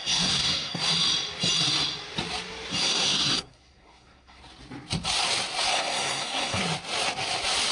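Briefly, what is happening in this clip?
A straightedge scraped back and forth across a damp mortar bed, screeding it level for floor tiles.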